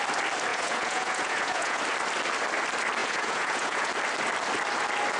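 A crowd applauding steadily, a dense wash of many hands clapping at an even level.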